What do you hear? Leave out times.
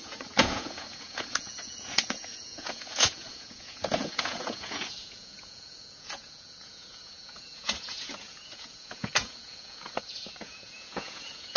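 Insects, crickets or similar, trilling steadily at a high pitch.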